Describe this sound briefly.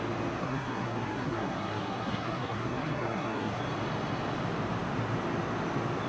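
JR 103-series electric commuter train pulling away from the platform and running past, its traction motors humming over the rumble of the wheels. The sound grows louder as the train picks up speed.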